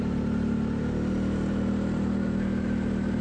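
ATV engine running at a steady pitch while riding, the note shifting slightly about half a second in.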